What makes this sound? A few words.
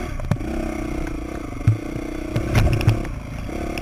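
dirt bike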